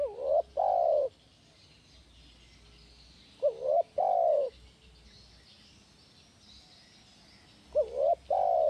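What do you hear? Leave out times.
Spotted dove cooing.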